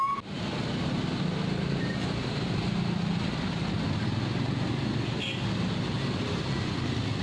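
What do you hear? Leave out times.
Road vehicle engines running steadily with traffic noise, a continuous low drone.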